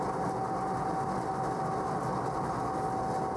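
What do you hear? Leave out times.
Wakely 1240 Mobile crimper and roller mill running steadily while crimping maize.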